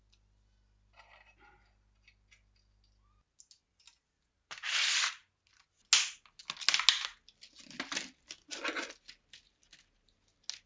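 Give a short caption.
Intermittent bench-work handling sounds: short scrapes, clicks and knocks from metal parts and tools, separated by quiet gaps.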